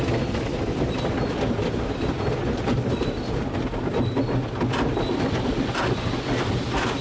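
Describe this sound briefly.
Tunnel car wash heard from inside the car: a continuous loud rush of water jets and spinning cloth brushes scrubbing the body, with a mechanical rumble and rattle.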